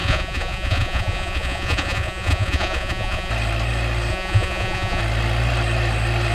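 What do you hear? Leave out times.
Kubota L5018 tractor's four-cylinder diesel engine running steadily under load while ploughing a dry paddy.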